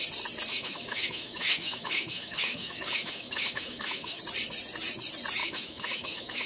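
Stainless steel santoku edge being stroked across a 1000-grit Suehiro Debado splash-and-go whetstone: rapid, even gritty scraping strokes, with a short pause near the end. This is the start of the intermediate stone, after the coarse stone.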